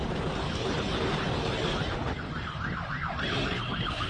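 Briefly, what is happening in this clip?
Wind and road noise rushing past a camera mounted on a moving motorcycle.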